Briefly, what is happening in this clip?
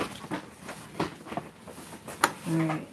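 Electric sewing machine stitching ribbon down.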